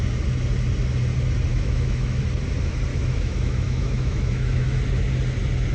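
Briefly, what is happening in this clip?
A car driving on a snow-covered road, heard from inside the cabin: a steady low drone of engine and tyres.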